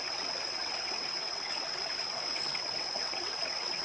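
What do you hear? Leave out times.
Shallow rocky stream flowing, a steady rushing and trickling of water.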